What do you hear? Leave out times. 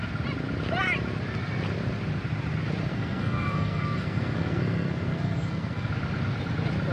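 Motorcycle and car engines running at low speed in slow, crowded traffic, with people talking around them and a faint steady high tone throughout.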